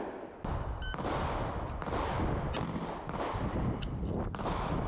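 A string of pistol shots from a Smith & Wesson M&P Shield Plus, about six or seven sharp reports at uneven spacing, over a steady low rumble.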